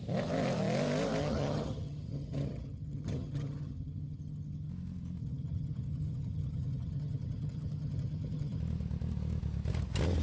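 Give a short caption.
Motorcycle engine in a light off-road buggy revving up and down hard as the buggy slides around, with tyres scrabbling on loose gravel and dirt.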